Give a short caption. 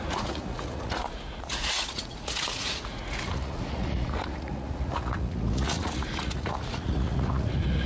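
Footsteps crunching over dry leaves and gravel, an irregular run of steps, with a low rumble underneath.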